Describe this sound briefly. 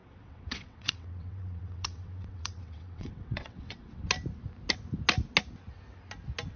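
Camping gear being handled.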